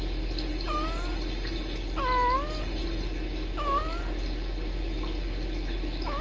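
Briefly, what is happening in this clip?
Cats trilling and chirping to each other.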